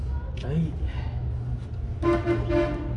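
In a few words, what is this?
rooster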